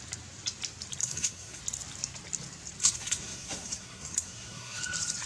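Sharp clicks and crackles as baby macaques handle and crack peanuts on dry leaf litter, over a steady low hum. A short high squeak comes about four and a half seconds in.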